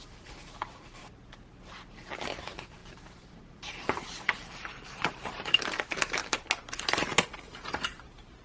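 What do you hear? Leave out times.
Hands handling a cardboard kit box and its contents: cardboard sliding and scraping, paper and plastic parts bags rustling, in irregular clusters with short pauses.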